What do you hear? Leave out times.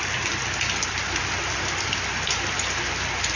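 Steady rain falling on wet ground and leaves.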